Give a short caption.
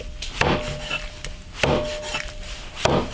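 Cleaver chopping beef brisket and tendon into chunks on a thick wooden chopping board.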